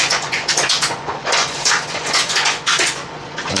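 Clear moulded plastic blister tray from a toy's packaging, crackling and crinkling irregularly as hands work it apart.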